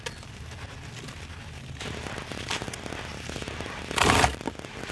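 A wet, gritty chunk crumbled and crushed by hand over a tub of muddy water, crackling steadily. Two louder bursts of crunching come near the end as pieces break away.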